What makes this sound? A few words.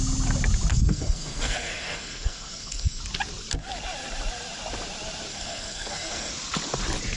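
trolling motor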